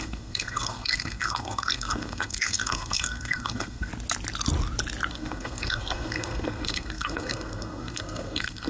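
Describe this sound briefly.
Close-up chewing of sour sugar-coated Fini gummy candies picked up on a binaural microphone: a steady run of many small, irregular mouth clicks and smacks.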